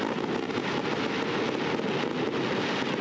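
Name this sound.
fireworks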